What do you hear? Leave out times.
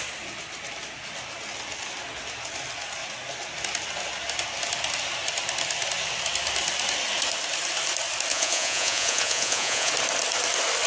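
KATO N-gauge 381 series model train running on the layout track.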